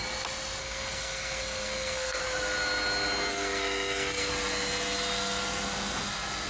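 Electric motor and propeller of an ESR Super Decathlon foam RC plane in flight: a steady thin whine that swells a little and eases slightly toward the end. Two short clicks, about half a second and two seconds in.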